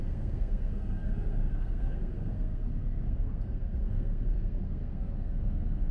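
Toronto subway car running between stations, heard from inside: a steady low rumble of wheels and running gear on the track, with a faint thin whine for a moment near the middle.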